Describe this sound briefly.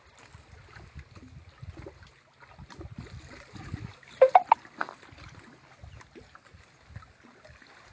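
Small waves lapping and splashing at the lake shore.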